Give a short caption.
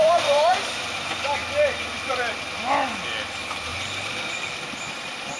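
Nissan Patrol 4WD engine running at low revs while stuck in a deep mud bog.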